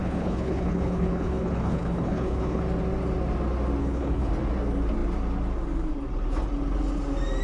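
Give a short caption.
1975 Ford 550 backhoe's diesel engine running hard, its pitch dipping and rising several times as the loader works to lift a heavy load.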